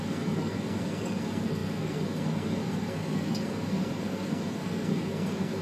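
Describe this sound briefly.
Scattered light clinks of a utensil against a ceramic bowl and a metal tray as marinade is brushed onto chicken, over a steady fan hum.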